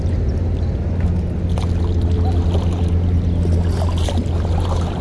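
Small wooden boat being poled through shallow water, with a few faint knocks and water sounds from the pole over a steady low hum.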